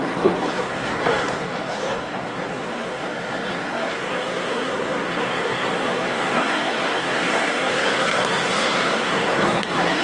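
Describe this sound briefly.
Volvo EC700B LC crawler excavator's diesel engine running steadily under load, with a constant hydraulic whine.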